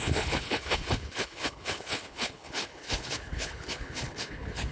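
Disco-Blitzer strobe firework flashing on the ground, a quick train of sharp pops, about three or four a second, one with each flash.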